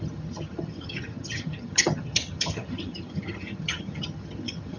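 A person chewing a mouthful of crab meat: soft wet smacks and mouth clicks, a few louder ones about two seconds in.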